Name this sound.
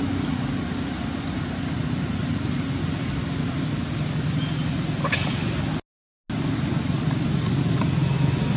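insects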